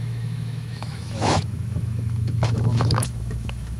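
Car engine running with a steady low hum, heard from inside the cabin as the car drives off over a wet, muddy track. A short rushing noise comes about one and a half seconds in, and a cluster of sharp clicks and knocks follows around three seconds.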